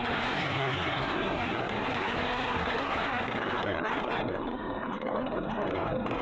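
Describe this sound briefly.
Loud, steady wind rush buffeting the microphone of a FlyCamOne2 camera mounted under the wing of a radio-controlled model motor glider in low flight.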